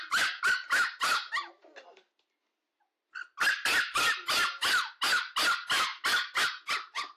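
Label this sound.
puppy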